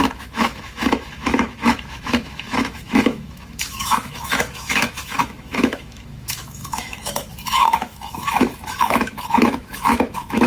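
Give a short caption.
Close-up crunching of thin clear ice being bitten and chewed.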